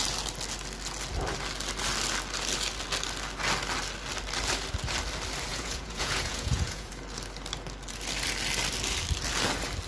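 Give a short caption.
Clear plastic wrapping crinkling and rustling as a tripod is unwrapped by hand, with irregular crackles and small handling knocks.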